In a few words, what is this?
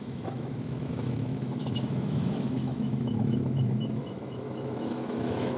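motorcycle engine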